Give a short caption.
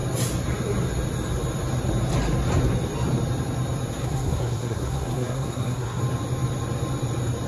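Vintage New York City subway train standing at the platform with a steady low hum.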